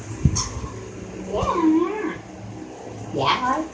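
Two high, wavering whining calls, the first in the middle and the second near the end, with a dull thump about half a second in.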